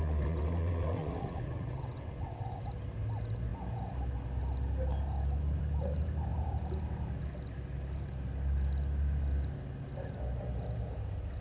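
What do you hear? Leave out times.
Bush ambience: a steady high-pitched insect trill, with scattered short faint calls over a low, uneven rumble.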